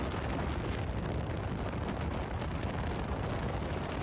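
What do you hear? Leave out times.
A 4WD driving on beach sand, heavy wind rushing over the microphone.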